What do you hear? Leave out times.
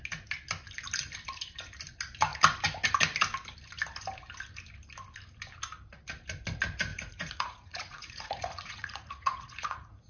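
Raw eggs being beaten with a silicone-coated whisk in a glass bowl.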